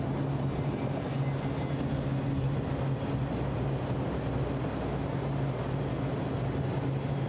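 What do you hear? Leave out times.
Freight train of autorack cars rolling past: steel wheels on the rails making a loud, steady rumble with a low hum under it and light clickety-clack from the rail joints.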